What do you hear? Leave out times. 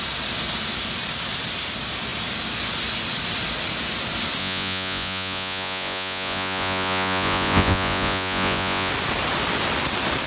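Plasma cutting torch on a robotic bevel head, hissing steadily as it cuts a bevel into a metal dome.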